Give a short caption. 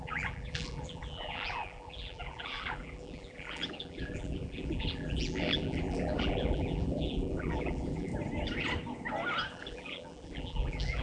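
Many small birds chirping and calling in quick, overlapping bursts.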